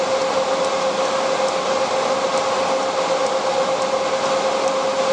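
Cooling fans of a 2 kW compact FM broadcast transmitter running: a steady whoosh with a constant hum, and a few faint clicks as its front-panel buttons are pressed.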